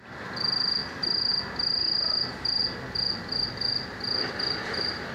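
A cricket chirping: a high, pulsed trill repeated about two to three times a second, the first chirps longer and the later ones shorter, over a steady background noise.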